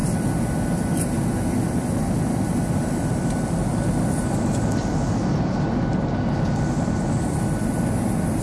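Steady, loud cabin noise of a Boeing 737-800 in flight, heard from a window seat: the drone of its CFM56-7B turbofan engines and rushing air, with a faint steady whine above it.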